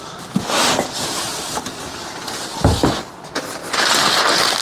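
Cardboard shipping box being opened by hand, its flaps rubbing and scraping, with a single heavy thump just before three seconds in and louder rustling of cardboard near the end.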